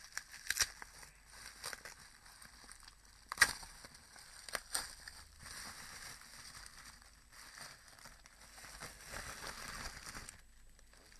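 Plastic bubble-wrap packaging crinkling and crackling as it is handled and pulled off paper pads, with scattered sharp cracks, the loudest about three and a half seconds in.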